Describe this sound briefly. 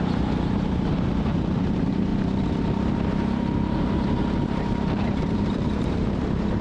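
Go-kart engine running steadily under load as the kart laps the track, heard from on board the kart. Its pitch rises and falls only a little through the corners and straights.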